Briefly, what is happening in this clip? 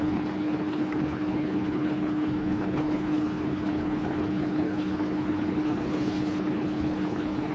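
Steady machine drone with a constant low hum.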